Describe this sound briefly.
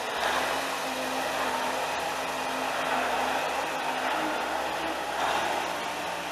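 Cummins NTA-855 six-cylinder turbo diesel of a 1996 Case IH 9370 Steiger 4WD tractor running, its engine speed rising a couple of times. A few sharp clicks stand out over it.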